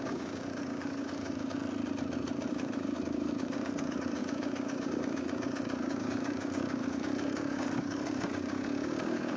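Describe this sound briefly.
Dirt bike engine running as the bike is ridden along a rough trail, its pitch rising and falling with the throttle.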